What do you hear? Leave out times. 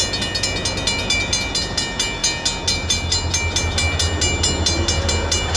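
Railroad grade-crossing warning bell ringing in rapid, even strokes while a train moves through the crossing.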